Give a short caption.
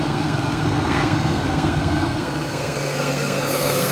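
Machinery running steadily, its hum changing abruptly several times.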